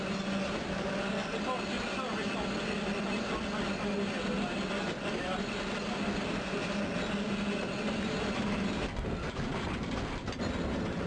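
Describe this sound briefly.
Vintage electric interurban car running along the rails, its traction motors humming steadily over the noise of the wheels on the track.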